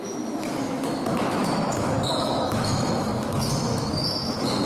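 Basketball game in a sports hall: many short high sneaker squeaks on the court floor and the knocks of a ball bouncing, over a steady hum of players' and spectators' voices.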